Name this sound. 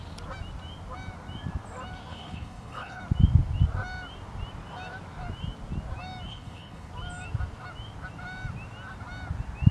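goose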